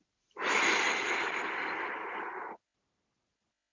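A man's long breath out through the mouth, about two seconds, starting about half a second in and trailing off, from the effort of a fast high-knee march.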